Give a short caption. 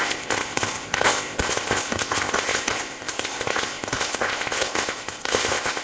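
A 'Gold House' ground fountain firework burning, spraying sparks with a dense, unbroken crackle of rapid tiny pops.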